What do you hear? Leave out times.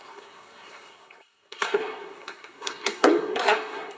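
Dusting a wooden side table with a cloth.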